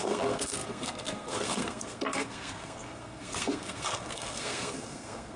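Packaging being unwrapped by hand: faint, scattered crinkles and tearing of paper or plastic wrap, busiest in the first couple of seconds, with a few more rips about three and a half to four seconds in.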